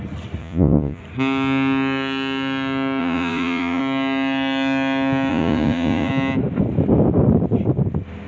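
Container ship's horn sounding one long, steady low blast of about five seconds. Gusts of wind buffet the microphone just before and after it.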